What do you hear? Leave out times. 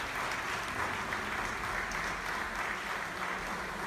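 Audience applauding steadily after a dance performance.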